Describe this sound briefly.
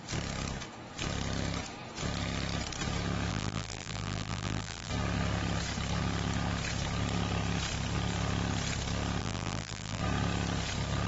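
Rhinoceros beetle's wings buzzing as it flaps in tethered flight, set off by electrical stimulation of both optic lobes.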